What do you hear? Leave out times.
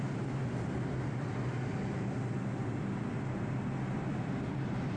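R142 New York City subway train pulling out of the station past the platform: a steady rumble of wheels on rails with a low, even motor hum.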